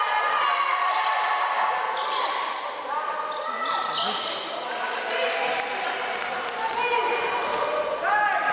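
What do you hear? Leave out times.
Basketball game sound in a large sports hall: a ball bouncing on the hardwood court and players' voices calling out.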